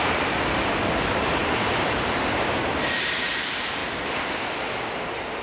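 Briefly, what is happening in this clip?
New York City subway train running through a station, with a loud, steady rumble of wheels on track.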